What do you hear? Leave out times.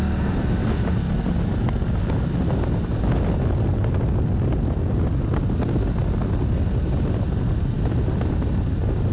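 ATV engine running as the quad rides along a dirt trail.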